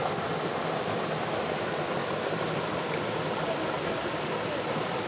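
Water of a small waterfall and stream rushing and splashing over rocks: a steady, even rush.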